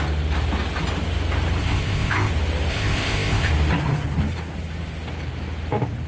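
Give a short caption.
Diesel engines of a Tata Hitachi and a Komatsu hydraulic excavator running steadily under load, with scattered clanks of steel buckets against river rocks over the rush of fast-flowing water.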